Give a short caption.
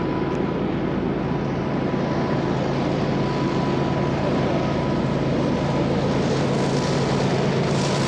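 Union Pacific diesel freight locomotives approaching and passing with a low steady engine drone that grows gradually louder.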